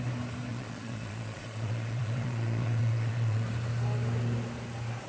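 A steady low mechanical hum, like an idling engine, swelling and fading a little and cutting off near the end.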